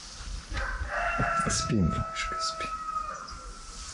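A rooster crowing faintly: one long held crow of about two seconds, starting about a second in and dropping slightly at its end.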